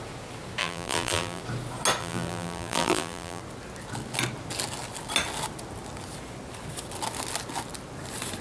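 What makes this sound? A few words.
glassware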